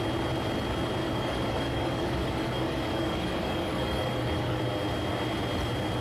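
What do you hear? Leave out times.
Steady engine and tyre rumble of a car driving through a road tunnel, with a faint steady high whine.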